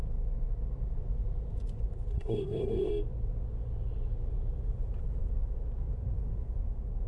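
Steady low road and engine rumble of a Ford EcoSport on the move, heard from inside the car, with a single short car-horn beep of under a second about two and a half seconds in.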